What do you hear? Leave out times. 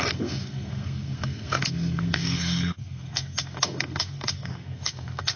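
Kitchen knife chopping shallots and garlic on a wooden cutting board: sharp taps of the blade striking the board, in quick runs of several strokes with pauses between, over a low steady hum.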